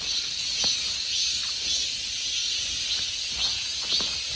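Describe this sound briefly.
Cicadas singing in chorus.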